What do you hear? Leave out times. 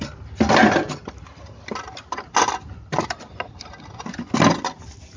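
Homemade wooden box trap being handled: a series of sharp knocks and small metallic clinks from its boards and metal fittings.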